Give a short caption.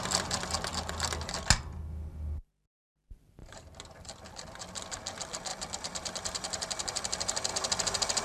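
Super 8 film projector running with a fast, even mechanical clatter.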